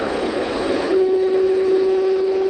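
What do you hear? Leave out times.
Boeing 767-300F's jet engines spooling up to takeoff power.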